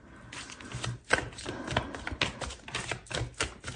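Tarot deck being shuffled by hand: a rapid, irregular patter of card edges clicking and slapping together, starting about half a second in.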